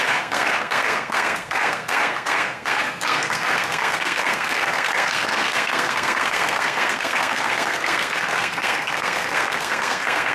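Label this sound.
crowd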